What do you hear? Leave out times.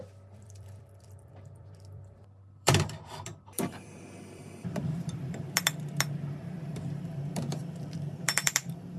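Kitchen handling sounds: scattered clinks and knocks as ingredients, a plastic tray and a stainless steel pot are handled, over a low steady hum.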